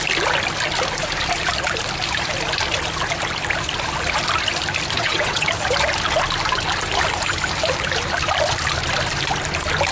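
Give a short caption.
A stream of running water pouring over a small plastic toy train held in the hands, splashing and trickling steadily into a shallow water-filled basin.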